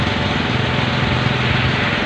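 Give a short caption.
Several kolecer, the Sundanese wooden propeller windmills on tall bamboo poles, spinning in strong wind and giving a steady low droning hum over the rush of the wind.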